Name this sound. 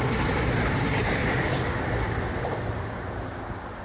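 train horn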